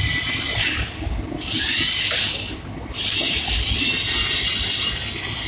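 Lego Mindstorms EV3 motors whirring in three bursts of a second or so each, a high whine with several tones, as the remote-controlled car is driven.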